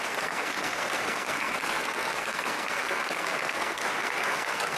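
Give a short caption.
Audience applause: a large crowd clapping densely and steadily, with no let-up or change in strength.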